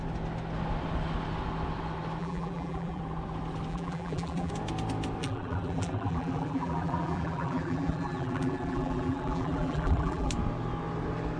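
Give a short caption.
Boat motors running.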